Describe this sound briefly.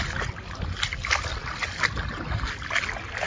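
Shallow seawater sloshing and splashing in small, irregular splashes.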